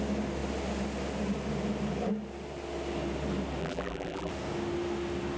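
A loud, steady mechanical drone with a low rumble and a constant hum, broken by a sudden brief drop about halfway through.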